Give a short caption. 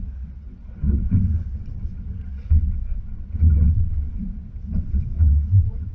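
Wind and sea noise on a small open boat.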